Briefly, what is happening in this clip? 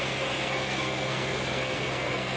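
Vintage Farmall and John Deere farm tractors driving past one after another, their engines running steadily at road speed, with engine tones shifting as each tractor passes.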